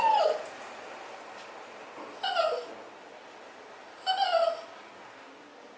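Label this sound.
dog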